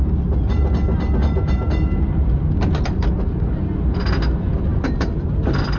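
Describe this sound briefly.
Historic İstiklal Avenue tram running slowly on its rails, heard from inside the car as a steady low rumble of motor and wheels.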